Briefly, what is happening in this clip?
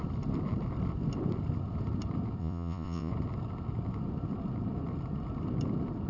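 Steady low rumble of riding a bicycle with a handlebar-mounted GoPro Hero 2: road vibration and rolling noise through the mount.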